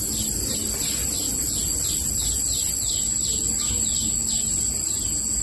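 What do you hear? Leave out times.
Insects chirping in vegetation.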